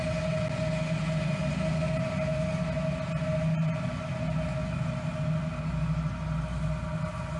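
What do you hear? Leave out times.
Tractor engine running steadily close by.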